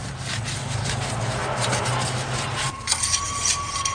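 Shop towel rubbing and wiping around the transmission dipstick tube. About three seconds in, this gives way to sharp metallic scraping and clicking as the long metal dipstick is drawn out of its tube.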